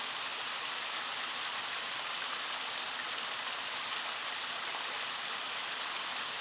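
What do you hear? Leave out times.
Small rocky stream running over a little cascade: a steady, even rush and splash of water that does not change.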